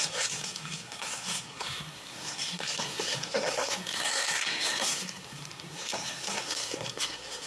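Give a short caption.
Sheets of collage paper being handled and rustled in several short bursts, with a few light taps.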